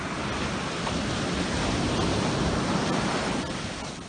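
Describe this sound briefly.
Ocean surf on a sandy beach: a wave breaks and washes up.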